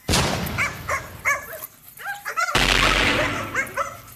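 Dogs play-fighting with short, high yips and barks. Two loud, sudden blasts of noise, about a quarter second in and just past the middle, each die away slowly under the calls.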